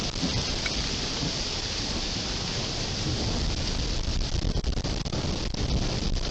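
Heavy thunderstorm rain pouring steadily and loudly, with a low rumble of thunder underneath.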